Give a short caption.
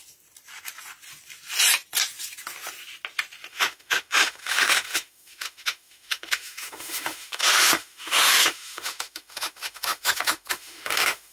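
Handled ink blending tool rubbed along the cut edges of a cardstock tree trunk to ink them: a series of irregular scratchy rubbing strokes, with the paper handled and turned between them.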